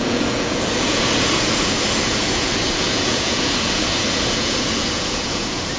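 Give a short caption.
Ex-JR East 205 series electric multiple-unit train approaching and running along the platform.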